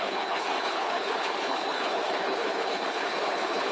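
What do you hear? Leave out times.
Corn puff snack extrusion line running: a steady, even machine din from its drives, cooling fans and mesh conveyor, with a thin high whine on top.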